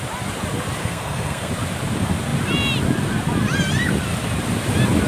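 Small surf breaking and washing up a sandy beach, with wind buffeting the microphone. Children's short high calls come in about three and four seconds in.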